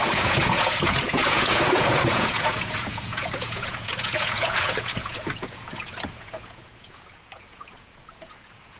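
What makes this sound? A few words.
fish splashing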